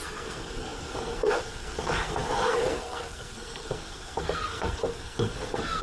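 Plastic slotted spoon stirring and scraping chunks of cooked mutton in a nonstick pot, in irregular strokes with a sharper knock just before one and a half seconds in, over a light sizzle from the hot pan.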